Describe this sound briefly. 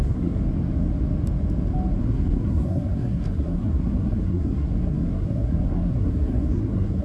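Steady low rumble inside the cabin of a Boeing 767-300 airliner: engine and airflow noise, unchanging throughout.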